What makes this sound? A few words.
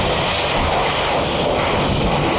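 pressure washer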